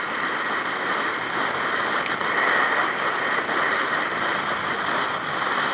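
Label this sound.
wind noise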